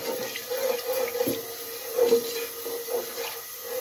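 Cardamom pods sizzling and crackling faintly in hot ghee in a non-stick pan as a wooden spoon stirs them, with a steady hum underneath.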